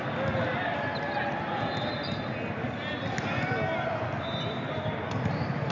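Volleyballs being hit and bouncing on the hard courts of a large, echoing tournament hall, over a constant babble of many voices.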